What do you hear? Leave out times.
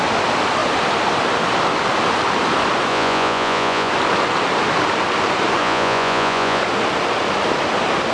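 Rushing stream pouring over rocks.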